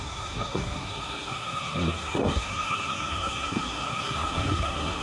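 Class 444 Desiro electric multiple unit pulling away slowly, its traction equipment giving a steady high whine of several layered tones. Irregular low knocks run underneath, the loudest about two seconds in.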